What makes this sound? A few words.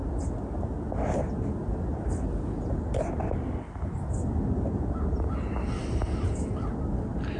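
bird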